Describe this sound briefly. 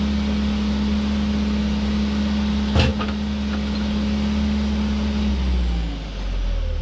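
John Deere 120 excavator's diesel engine running steadily.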